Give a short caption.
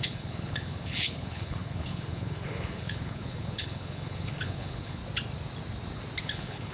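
Steady high-pitched chorus of insects.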